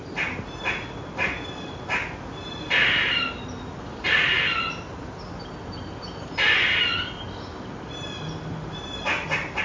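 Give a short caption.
Eastern gray squirrel alarm calling.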